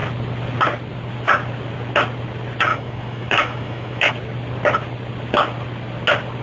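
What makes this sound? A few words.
playing cards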